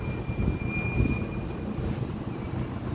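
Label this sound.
engine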